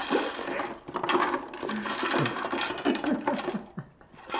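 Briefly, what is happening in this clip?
Cardboard boxes scraping and rattling against the inside of a metal stockpot as they are stirred around by hand.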